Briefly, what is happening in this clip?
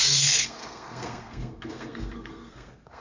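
Hand sanding of dried drywall joint compound on a textured ceiling.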